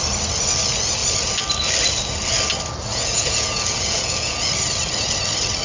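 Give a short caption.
Small electric RC crawler truck (FMS Toyota FJ45, 1/12 scale) driving over loose river rock.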